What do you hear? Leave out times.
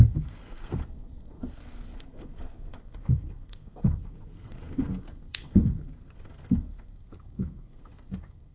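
Wooden boat ambience: a steady low rumble with irregular hollow knocks and creaks of the hull and soft swells of noise.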